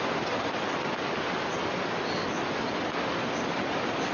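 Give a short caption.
A steady rushing noise with no pitch, even throughout.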